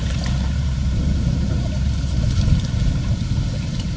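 Steady low engine rumble with a constant faint hum, with a few light splashes of water.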